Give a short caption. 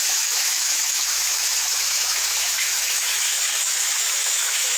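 Heavy rain pouring steadily onto waterlogged ground and splashing into an open bucket: a constant hiss of falling water.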